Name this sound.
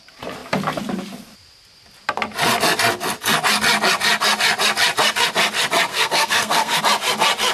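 hand saw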